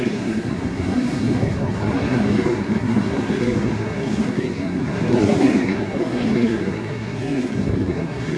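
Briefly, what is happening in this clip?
Freight train covered hopper and tank cars rolling past close by at speed: a steady heavy rumble of steel wheels on rail, with wheel clicks repeating in a regular rhythm.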